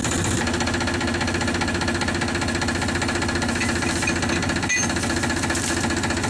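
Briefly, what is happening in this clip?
Tractor diesel engine idling steadily.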